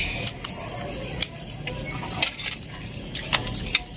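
Eating by hand from a banana leaf: crunchy chewing and fingers mixing rice on the leaf, heard as irregular sharp clicks and crackles over a soft rustle.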